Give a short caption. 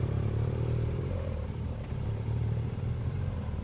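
Several large adventure motorcycles riding slowly on a dirt road: a steady low engine drone.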